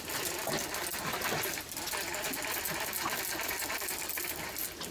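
A multiplier fishing reel being wound in quickly, a faint rapid mechanical whirr of fine clicks, as the rod is lifted to strike at a bite.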